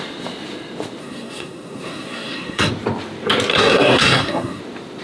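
A sharp knock nearly two and a half seconds in, followed by about a second of clattering knocks, as of things being handled.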